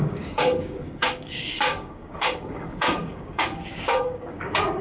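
Footsteps going down a metal staircase, a steady beat of just under two steps a second, each step a sharp clank with a short ring.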